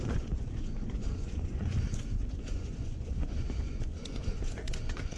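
Mountain bike riding fast down a dirt singletrack: a steady low rumble of tyres and air on the camera, with frequent clicks and rattles of the chain and frame over bumps, busiest about four and a half seconds in.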